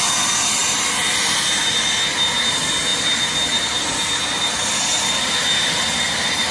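Aoetree 20 V cordless brushless leaf blower spinning up as the trigger is pulled, then running at steady speed: a high motor whine over the rush of air from the nozzle.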